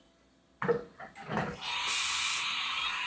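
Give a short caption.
Haas VF-0E CNC vertical mill run from its control.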